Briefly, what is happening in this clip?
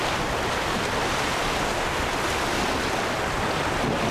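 Strong wind buffeting the microphone over choppy water: a steady, loud rushing noise.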